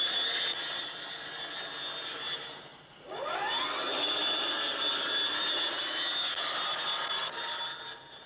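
Loud, high engine whine. It drops away about two and a half seconds in, then comes back with a quick rising sweep of pitch, holds steady, and fades near the end.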